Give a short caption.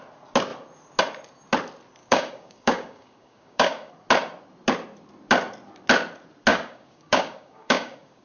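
Baton striking the spine of a khukuri blade to drive it through a piece of wood, batoning to split it.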